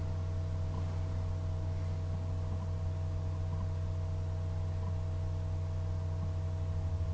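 Steady electrical hum made of several constant tones, over a faint even hiss.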